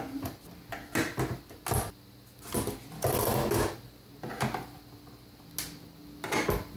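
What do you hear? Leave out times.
Plastic quadcopter drone (Promark GPS Shadow) being handled and turned over on a wooden table.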